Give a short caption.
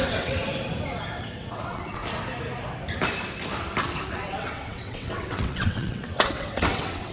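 Badminton rackets striking a shuttlecock in a rally: a string of sharp hits.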